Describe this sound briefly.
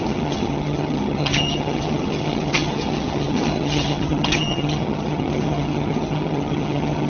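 Steady low rumbling background noise, with several sharp clicks scattered through it, some with a brief ringing tone.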